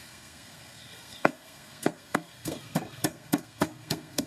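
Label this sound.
knocking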